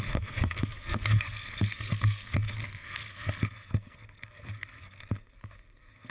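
Mounted action camera knocking and rattling as it rides fast over bumpy snow, with a steady rush of wind and snow hiss. The knocks come several a second for about four seconds, then ease off to a quieter hiss.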